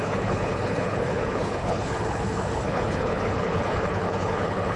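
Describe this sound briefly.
Steady engine drone and road noise of a semi truck cruising at highway speed.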